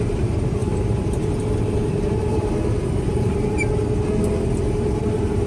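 Combine harvester running while cutting wheat, heard from inside the cab: a steady, loud machine drone with a constant hum over a low rumble.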